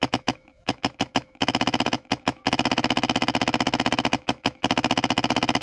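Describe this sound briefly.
Paintball markers firing.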